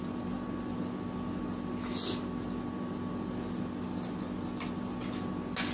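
Close-up eating sounds of misua noodle soup: a few short wet slurps and cutlery clicks. They come over the steady hum of a room air conditioner.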